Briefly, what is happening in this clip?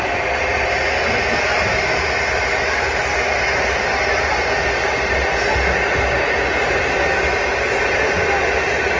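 A long model coal train, a string of about 90 hopper cars, rolling steadily along the track, with a crowd talking in the background.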